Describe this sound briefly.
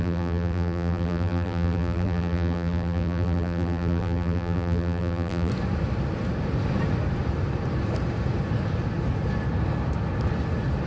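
Steady low rumble of a TGV high-speed train running at speed, heard from inside the passenger car.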